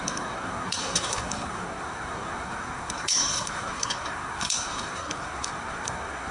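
Sharp metal clicks from a piston ring plier being worked around a piston ring: three loud clicks, about a second in, past three seconds and near five seconds, with a few lighter ticks between, over a steady hiss.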